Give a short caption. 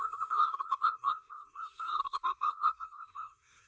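Zebra dove (local perkutut) cooing.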